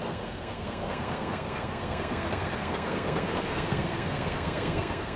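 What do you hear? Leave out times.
A Canadian Pacific coal train's loaded coal cars rolling past close by: a steady rumble of steel wheels on rail, with a dense, rapid clicking of the wheels over the rail joints.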